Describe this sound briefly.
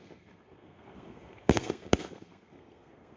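A 38 mm F3 firework battery, a Funke Gigant Palms cake, firing shot after shot.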